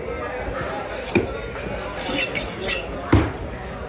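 A large curved knife chopping into fish on a wooden cutting block, two heavy knocks about a second and a half apart, with light metallic clinks and scraping between them.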